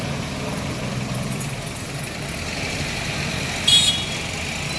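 Street traffic: motor vehicles running and passing in a steady rumble, with a brief high-pitched beep about four seconds in.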